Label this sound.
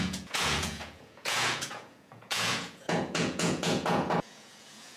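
hammer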